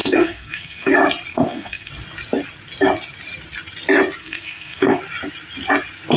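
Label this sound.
frying pan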